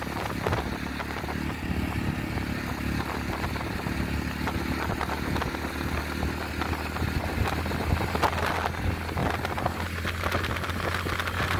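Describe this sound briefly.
Motorcycle engine running steadily on the move, with wind and road rumble on the microphone and scattered knocks.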